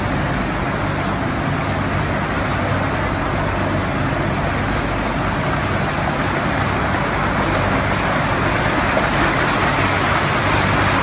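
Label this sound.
rushing water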